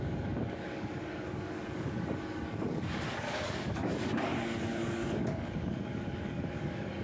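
YD1600A hydraulic scrap metal baler running, its hydraulic pump unit humming steadily as a cylinder swings the press lid down. A louder, noisy stretch of about two seconds comes midway through, peaking sharply about four and a half seconds in as the lid meets its load.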